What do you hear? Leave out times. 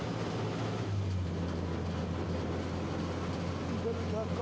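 Motorcycle engine running under way with a steady low hum.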